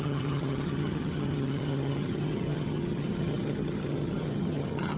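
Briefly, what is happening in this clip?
Can-Am ATV engine running under load, heard close up from the handlebars as the quad drives through a flooded creek.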